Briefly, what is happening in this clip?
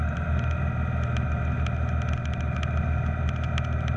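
Motorcycle engine running on the move.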